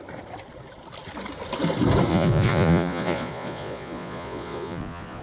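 Sea water surging into a narrow rock gully, building to a loud splashing rush about one and a half seconds in, then easing to a lower wash and trickle as it drains.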